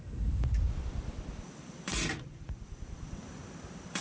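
Two shots from an air rifle about two seconds apart, each a sharp crack with a brief ring after it, fired with light plastic peg projectiles of about 3.5 grains.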